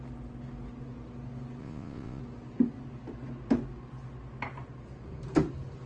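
Electric stand mixer motor running with a steady hum as it mixes flour into a yeast-dough batter, with four sharp knocks in the second half as flour is tipped in from a cup and the mixer's lid is brought down.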